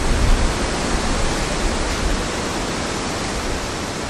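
Wind on the microphone: gusty low buffeting that eases after about a second and a half, leaving a steady rushing hiss.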